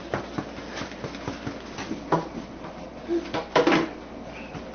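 A scattered run of light taps and knocks, with two louder short sounds, one near the middle and one about four seconds in.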